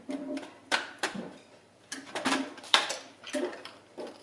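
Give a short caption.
Raw potato being sliced paper-thin on a Börner V-slicer mandoline with its hand guard: repeated scraping strokes of the potato across the blade.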